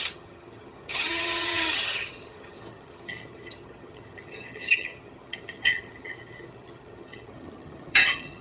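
A plastic spatula scraping twice across a ceramic plate as a fried egg is slid onto a sandwich, then a few sharp clinks of a metal knife and fork against the plate as the egg on toast is cut.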